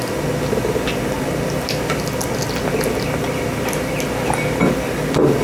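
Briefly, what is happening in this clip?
A one-year-old baby's voice.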